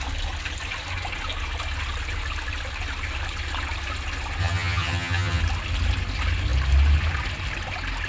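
Water trickling and splashing from a row of holes in a perforated pipe into a small planted pond, an even steady patter. Two brief low rumbles come in the second half.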